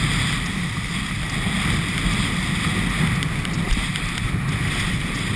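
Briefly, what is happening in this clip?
Wind and water rushing over a helmet-mounted GoPro's microphone as a kiteboard skims across choppy lake water.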